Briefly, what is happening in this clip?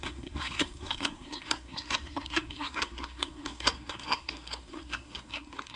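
Close-miked chewing and slurping of spicy malatang noodles and broth with coriander kimchi: a steady run of quick wet clicks and crunches.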